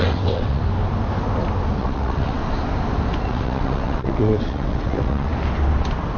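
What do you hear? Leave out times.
Steady rush of wind over the camera microphone of a moving rider, with road traffic around.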